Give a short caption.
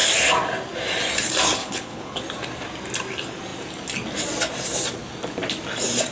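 Close-miked biting and chewing of pork trotter skin and meat.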